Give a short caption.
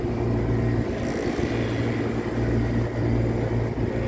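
Steady machinery hum from running air-cooled chiller units, their compressors and condenser fans making a constant low drone with a few steady tones.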